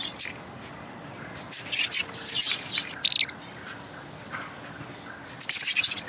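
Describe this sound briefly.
Mouse squeaks.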